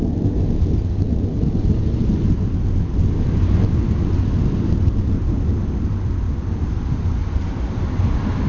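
Distant thunder rumbling low and steady, with no sharp crack.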